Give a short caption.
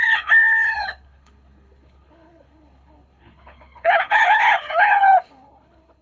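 Gamecock roosters crowing.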